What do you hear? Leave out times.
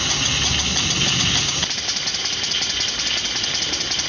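Stuart Victoria model horizontal mill engine running on steam.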